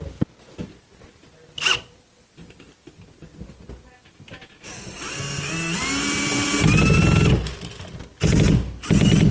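Hilti 12 V cordless screwdriver driving a screw through a metal vent grille: the motor winds up with a rising whine, then a loud rattling burst as the screw drives home, followed by two short bursts.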